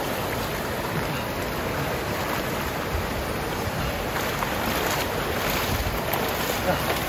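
Water splashing and sloshing as a person swims through a shallow river and then stands and wades out through the shallows, over a steady rush of wind on the microphone.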